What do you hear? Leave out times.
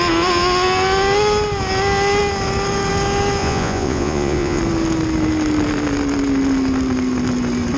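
Mini late model dirt-track race car's engine running hard, heard from inside the cockpit.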